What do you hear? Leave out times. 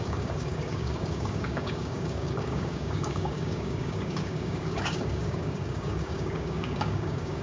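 Pot of tom yam soup bubbling on the stove, with scattered small pops over a steady low rumble.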